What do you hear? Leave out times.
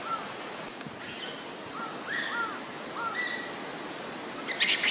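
Many short, high-pitched animal calls and chirps with rising-and-falling pitch, coming in bursts.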